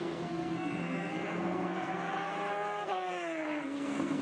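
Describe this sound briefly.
Road-racing motorcycle engine at high revs passing by at speed, its pitch rising and falling.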